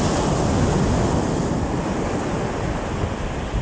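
Surf washing onto the beach, mixed with wind buffeting the microphone as a low, uneven rumble. The sound swells about a second in, then slowly eases.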